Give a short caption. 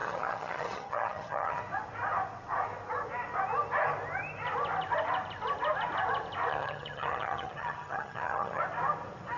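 Several dogs barking and yelping nonstop, their barks overlapping one another.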